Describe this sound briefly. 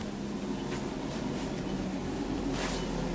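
Alexander Dennis Enviro400 double-decker bus heard from inside as it comes to a stop, its engine running steadily.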